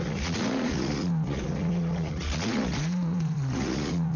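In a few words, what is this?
car engine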